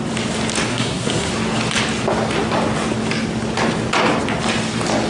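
Papers being handled and shuffled on a table, with a few sharp knocks and thuds, the loudest about two and about four seconds in, over a steady low electrical or ventilation hum.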